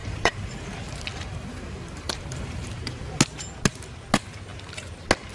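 Knife chopping through raw duck meat on a chopping board: six sharp chops, two in quick succession at the start, then four more about half a second to a second apart from about three and a half seconds in.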